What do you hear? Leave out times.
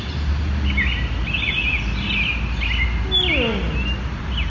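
Birds singing, a steady run of quick, varied chirps and short phrases.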